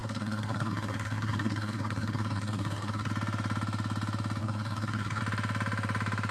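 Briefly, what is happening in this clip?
Walk-behind tractor's single-cylinder engine running steadily under load as it pulls a plough through heavy, wet soil.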